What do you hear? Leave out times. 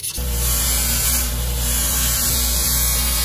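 Fine 1000-grit abrasive rubbed by hand in quick back-and-forth strokes over a small steel drill part, in several short stretches.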